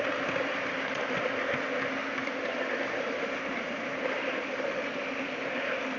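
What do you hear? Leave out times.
TT-scale model train running on its track, heard from a camera riding on one of its wagons: a steady motor hum under a continuous rattle of the wheels.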